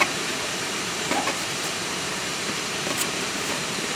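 Steady room hiss with a few faint clicks and ticks as braided picture-hanging wire is twisted back around itself by hand.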